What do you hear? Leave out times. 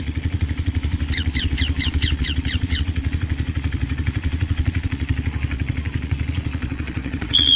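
An engine running steadily throughout.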